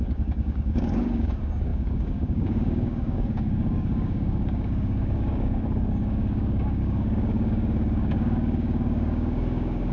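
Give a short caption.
ATV engine running at trail speed, its pitch rising and falling with the throttle.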